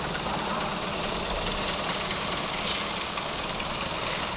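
Boat engine running steadily, with a single clink of a metal spatula against the wok about three seconds in.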